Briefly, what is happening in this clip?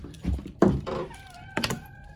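Knocks and thumps of a door being handled and footsteps in slide sandals on a tile floor.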